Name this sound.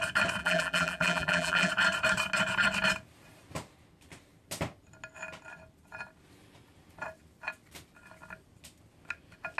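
fire starter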